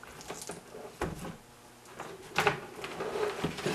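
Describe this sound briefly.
Handling noise of a wiring harness being worked on a wooden workbench: irregular rustling of wires with frequent sharp clicks and knocks as wires, connectors and the glue bottle are moved and set down.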